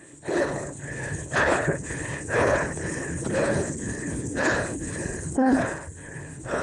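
A person breathing hard and panting after a steep uphill climb, about one loud breath a second, with a short voiced exhale about five and a half seconds in.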